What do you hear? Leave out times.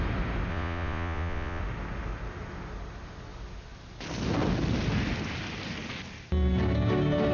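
Explosions and the rush of burning flames, loud and continuous.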